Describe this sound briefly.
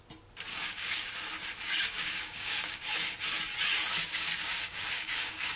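A bare hand scouring the outside of a large metal pot coated in a brown paste, a steady run of quick scraping strokes.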